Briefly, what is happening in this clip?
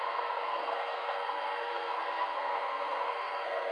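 Sana electric stone grain mill running, its millstones grinding millet into flour with a steady gritty whir.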